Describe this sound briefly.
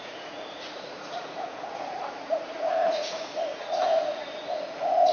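Spotted dove cooing.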